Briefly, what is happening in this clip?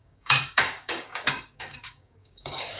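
Wooden spatula knocking and scraping against steel utensils as thick cooked rice-and-lentil dough is scooped out of a pan onto a steel plate.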